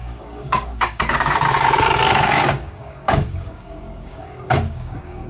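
A Beyblade Burst top on an Assault Dash driver spinning in a plastic stadium. It gives a few sharp single knocks against the stadium and, from about a second in, a rapid rattling buzz lasting about a second and a half as it skids along the plastic.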